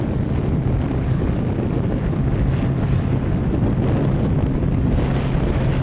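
Steady drone of a T-6 Texan II's turboprop engine and propeller on its takeoff roll, mixed with heavy wind noise on the microphone.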